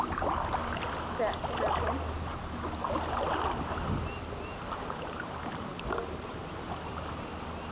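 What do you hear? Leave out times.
Kayak paddling: the paddle blades dipping and splashing in lake water, with irregular drips and small clicks. A steady low hum runs underneath.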